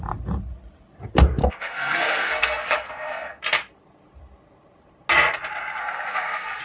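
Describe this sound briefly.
Parts of an old electric soldering iron, including its wooden handle and a bent steel wire stand, handled on a wooden tabletop.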